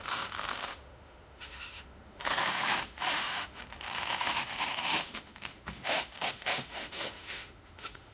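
Serrated knife sawing through a foam pool noodle in back-and-forth strokes, long strokes first and shorter, quicker ones in the second half.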